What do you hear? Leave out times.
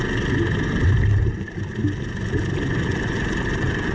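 Underwater sound of compressor diving: a steady engine-like hum with rumbling, gurgling bubble noise from a diver's air.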